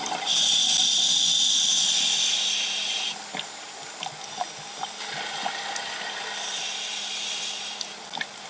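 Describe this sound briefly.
Scuba breathing through a regulator, heard underwater.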